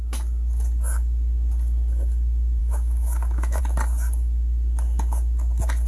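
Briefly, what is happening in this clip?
Fingers handling and turning a boxed diecast car, its cardboard box with a clear plastic window giving small scattered clicks, taps and scrapes, over a steady low hum.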